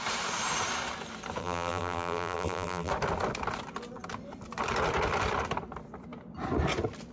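A clear plastic bag crinkling and rustling in two long stretches as it is handled, then a single thump about six and a half seconds in.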